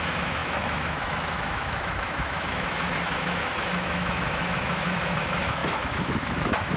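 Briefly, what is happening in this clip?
Engine running steadily, driving the hydraulics of a McConnel Power Arm backhoe while its boom and bucket are worked.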